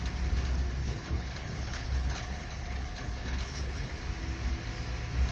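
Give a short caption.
Moving train heard from inside the carriage.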